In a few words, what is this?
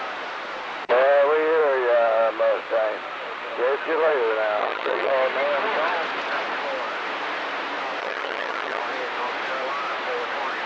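CB radio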